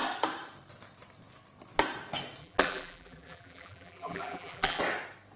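A utensil stirring butter into chunks of boiled potato and celeriac in a stainless steel pot, scraping through the mash with several sharp knocks against the pot.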